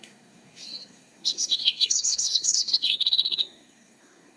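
Yellow-fronted canary singing: a short call, then a loud burst of quick, high warbling notes lasting about two seconds that ends in a rapid even trill.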